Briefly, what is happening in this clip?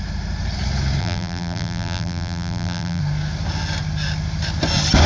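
Willys pickup rock crawler's engine running at low speed as the truck crawls over rocks, its pitch stepping up and down with the throttle.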